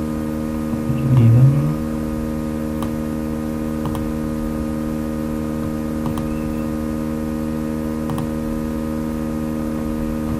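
Steady electrical hum from the recording setup, with a few faint computer-mouse clicks as fonts are selected. There is a brief low murmur about one and a half seconds in.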